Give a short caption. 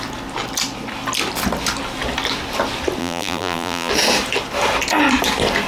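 Fingers scooping and scraping rice and curry across metal plates while eating by hand, with irregular clinks and scrapes of plates and bowls on the table.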